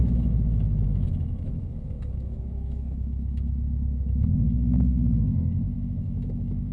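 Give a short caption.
Subaru WRX STI's turbocharged flat-four engine, heard from inside the cabin, revving up and dropping back over and over as the car is driven hard through an autocross course.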